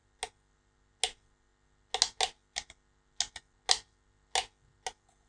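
Toggle switches on a radio transmitter being flicked back and forth to test the drone's mode switches. They make about fifteen sharp plastic clicks at uneven intervals, some in quick pairs.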